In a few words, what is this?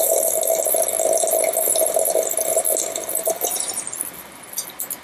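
gargling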